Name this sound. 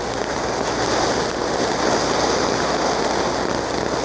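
fountain firework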